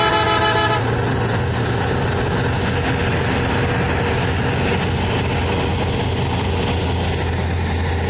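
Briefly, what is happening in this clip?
Steady low vehicle rumble.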